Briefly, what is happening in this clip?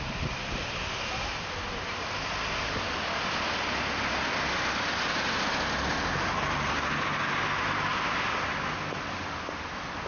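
Street traffic: a vehicle passes along the road.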